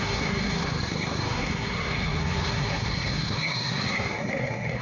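Huina RC excavator's electric track drive whirring as it crawls over dirt, with a low rumble, a faint high whine that comes and goes, and light ticking about twice a second.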